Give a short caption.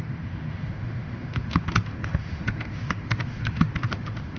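Computer keyboard typing.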